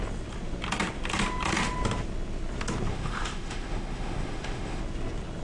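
Computer keyboard typing: a few scattered keystrokes, with a quick run of keys about a half to two seconds in while a string of digits is entered.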